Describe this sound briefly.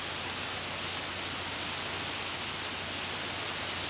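Plasser & Theurer RMW 1500 ballast cleaning machine at work: its engines and conveyors make a steady, dense noise over a constant low hum, with ballast stone moving through the machine.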